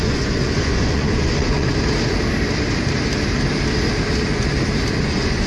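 Steady low rumble of a car driving on the road, engine and tyre noise heard from inside the cabin.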